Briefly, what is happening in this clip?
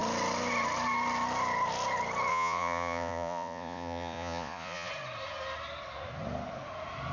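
LS2 V8 engine of a BMW E46 M3 drift car revving up and down over and over, with the rear tyres squealing and skidding as it slides through drifts.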